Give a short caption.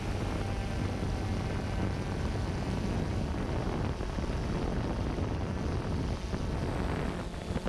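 DJI Phantom 2 quadcopter's four motors and propellers whirring, heard from a camera mounted on the drone itself, with wind buffeting the microphone.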